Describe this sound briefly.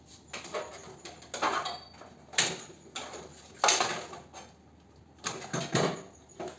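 Irregular knocks, clanks and rattles of metal parts and hand tools as an air-conditioner outdoor unit is taken apart by hand: wiring pulled free and the fan-motor bracket and sheet-metal parts handled and set down.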